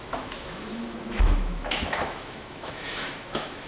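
Apartment door closing with a soft low thud about one and a half seconds in, a swoosh rather than a bang, followed by a few light clicks.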